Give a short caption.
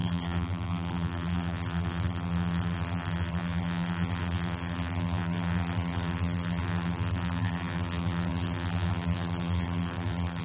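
Steady outdoor ambience: a constant high-pitched insect drone over a low, even rumble.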